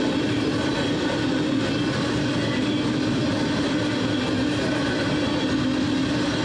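Freight train of hopper cars rolling past, a steady, unbroken rumble of wheels on rail.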